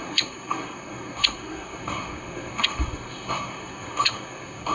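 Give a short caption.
Tap clicks from a phone avatar-maker app as options are selected.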